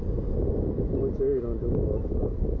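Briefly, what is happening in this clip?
Wind buffeting the rider's camera microphone as a steady low rumble, with street traffic passing.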